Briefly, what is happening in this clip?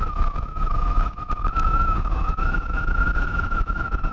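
Kawasaki Z400 parallel-twin motorcycle riding away with engine and wind noise.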